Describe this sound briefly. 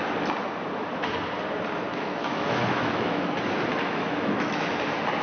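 Ice hockey play: a steady scraping rush of skate blades on the ice, with a few sharp clacks of sticks and puck over a low, steady arena hum.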